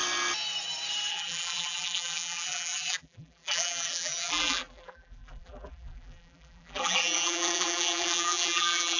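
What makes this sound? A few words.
circular saw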